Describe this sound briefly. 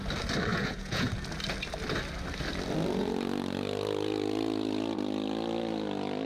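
Dirt bike tumbling down a rocky slope with a series of clattering knocks and crashes, its engine note falling away.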